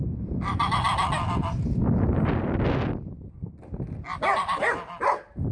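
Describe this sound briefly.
White domestic geese honking in three clusters of short, repeated calls.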